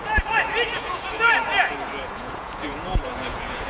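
Men's voices calling out on an outdoor football pitch, with two dull low thumps, one about half a second in and a louder one about three seconds in.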